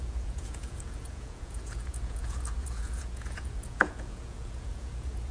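Plastic toy pieces and Play-Doh being handled, giving small scattered clicks and ticks, with one sharp click about four seconds in, over a steady low hum.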